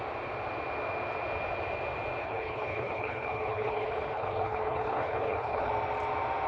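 Boeing 737 MAX 8-200's CFM LEAP-1B turbofan engines running at low thrust as the jet rolls along the runway: a steady rumble with a high engine whine and lower whining tones, growing slightly louder.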